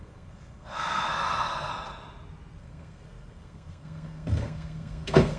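A long breathy exhale lasting over a second, about half a second in, then light clicks and a sharp, louder click near the end from the handles of glass-panelled double doors.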